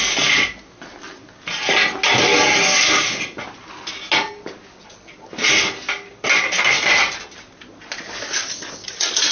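Clinking and scraping of hard objects in about five separate bursts, each half a second to a second and a half long, with quiet gaps between.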